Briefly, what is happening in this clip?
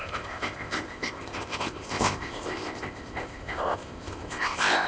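A large long-haired dog panting quietly in uneven breaths.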